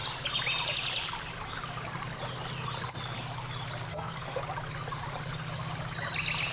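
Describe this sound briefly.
Outdoor wetland wildlife calls.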